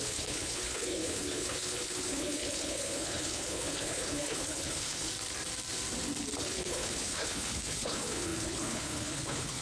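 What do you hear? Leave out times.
Onions, green chillies and ginger-garlic paste sizzling steadily in hot oil in a nonstick kadai, fried until the paste loses its raw smell. A spatula stirs them now and then, with a few scraping clicks against the pan.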